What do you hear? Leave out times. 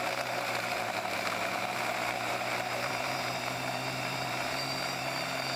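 Brushless motors and propellers of a TBS Discovery quadcopter, a faint steady hum whose pitch shifts a little as the throttle changes, heard through the drone's onboard camera.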